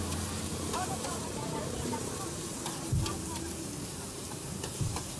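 Cabbage, greens and noodles sizzling in a large wok while a metal spatula stirs them. Several sharp clicks and a few knocks of the spatula against the pan come through the sizzle.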